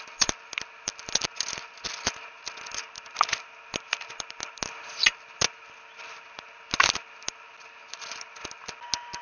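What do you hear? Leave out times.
Scissors snipping clear packing tape, with the crackle of tape-covered paper and tape being handled: a scattering of sharp clicks and short crackles.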